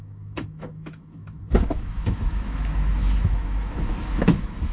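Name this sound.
car door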